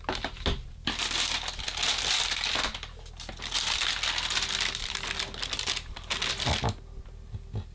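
Tissue paper rustling and crinkling as it is pulled back and unfolded inside a cardboard shoebox, with a few short knocks from the box being handled.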